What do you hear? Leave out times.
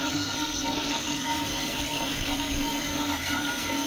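Electric angle grinder running at speed with its disc pressed against a steel tank's surface, a steady whine over a continuous grinding hiss, grinding the metal down to clean bare steel.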